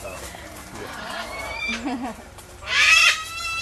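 A macaw gives one loud squawk about three seconds in, lasting about half a second. Quieter voices come before it.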